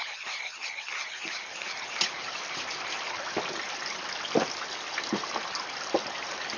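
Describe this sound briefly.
A thin stream of water trickling over rocks into a shallow pool, with now and then a drip plopping.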